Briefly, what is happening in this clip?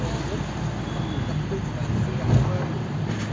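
Steady road and engine noise inside a moving car's cabin, a low rumble that runs throughout, with a few brief louder knocks, like bumps in the road.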